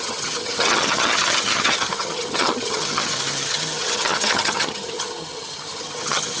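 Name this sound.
vacuum cleaner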